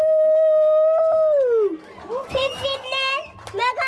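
A child's voice, heard through microphones, holding one long high note that slides down and breaks off about two seconds in, followed by short broken sung phrases.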